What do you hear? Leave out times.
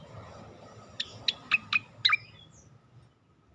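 Striated grassbird (cica koreng) singing.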